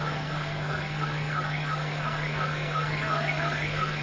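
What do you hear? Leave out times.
Emergency-vehicle siren in a fast yelp.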